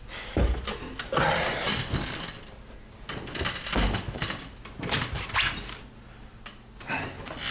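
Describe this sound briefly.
Scattered rustles, knocks and small clinks of a person shifting about on a metal-framed futon.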